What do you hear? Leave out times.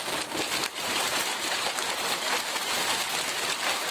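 Rain and small hail coming down steadily, with many sharp separate pellet hits on a wooden deck.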